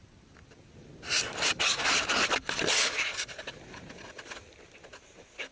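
Handling noise: gloves and winter clothing rubbing and scraping right against the body-worn camera's microphone, a harsh irregular rubbing for about two seconds that tails off into a few fainter scratches.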